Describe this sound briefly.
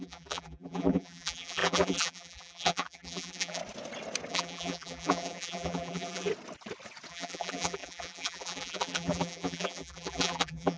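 Dishes being washed by hand in a kitchen sink: a sponge scrubbing metal baking pans, with many scattered knocks and clinks of pans against the sink and dishes, and tap water running over them at times.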